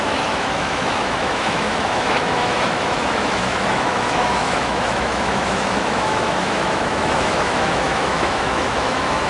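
Steady rush of water and wind with a faint, even engine hum from a boat on the river.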